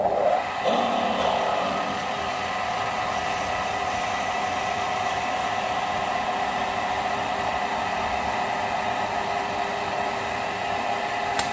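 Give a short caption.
Assembled wood lathe switching on and running with a steady motor whine while a drill bit in the tailstock chuck bores into the spinning mahogany vase blank.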